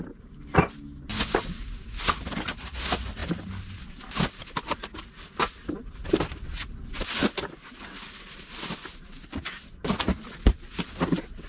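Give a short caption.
Glass jars, bottles and cans being set down and shifted on a plastic lazy susan shelf: many irregular knocks and clicks with short stretches of scraping between them.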